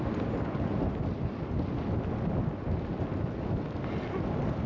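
Wind buffeting the microphone: a loud, uneven low rumble with no clear tones, typical of a camera carried while riding a bike.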